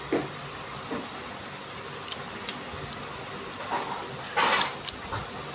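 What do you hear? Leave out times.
A screwdriver tightening the screw into a metal tap spindle, with pliers gripping the parts.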